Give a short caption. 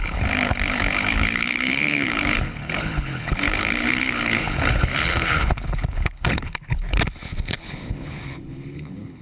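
Motocross bike engine revving up and down through corners and gear changes, heard from a helmet camera with wind rushing over the microphone.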